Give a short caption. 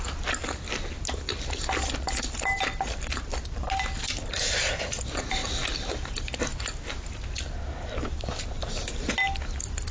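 Close-miked chewing and small wet mouth clicks of a person eating dumpling rice cake soup.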